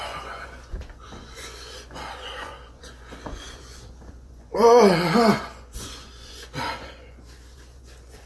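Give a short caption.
A man panting and wheezing, breathing hard through the burn of an extremely hot chili chocolate bar. Three louder strained vocal outbursts break through.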